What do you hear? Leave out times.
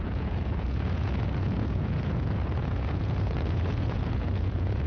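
Ariane 5 rocket lifting off: the steady, deep roar of its solid rocket boosters and main engine, with a crackle running through it.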